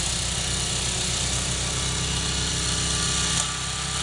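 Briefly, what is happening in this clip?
MTD snowblower's Tecumseh single-cylinder engine running under load while clearing heavy wet snow.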